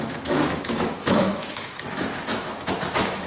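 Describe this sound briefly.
Knife cutting and shaving along the stiff spruce bark and wood at a bark canoe's stem.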